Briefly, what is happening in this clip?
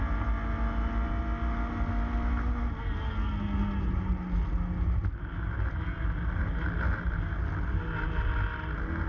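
Mini Cooper S race car's four-cylinder engine at racing speed, heard inside the cabin, its pitch climbing and dropping back several times through gear changes.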